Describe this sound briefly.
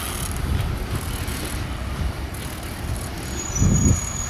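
Wind buffeting the microphone.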